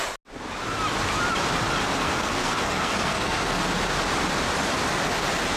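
Steady outdoor background noise, an even hiss, after a brief drop to silence about half a second in where the recording cuts.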